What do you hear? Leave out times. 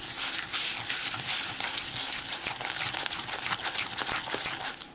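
Butter and sugar being creamed by hand in a glass bowl with a white spatula: gritty scraping in fast, rhythmic strokes as the sugar grains rub against the glass.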